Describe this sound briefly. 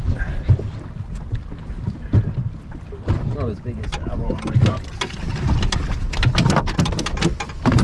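Wind and water against a small aluminium boat, with a steady low rumble, many sharp knocks and clatters from gear being handled on the deck, and short bursts of voices.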